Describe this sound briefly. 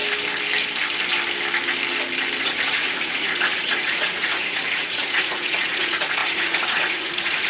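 Chicken pieces frying in oil in a skillet on an electric stove: a steady sizzle, with a faint steady hum underneath.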